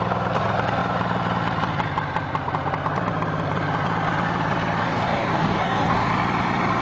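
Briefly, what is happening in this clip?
1975 Suzuki GT750's liquid-cooled two-stroke three-cylinder engine idling steadily, heard close to its chrome exhausts.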